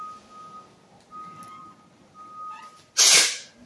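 Three short, faint beeps at one steady pitch about a second apart, then a short, loud burst of breath close to the microphone.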